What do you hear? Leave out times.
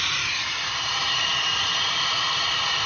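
Brazing torch flame hissing steadily against a copper refrigerant pipe joint, heating the braze so the line can be unsweated from the compressor.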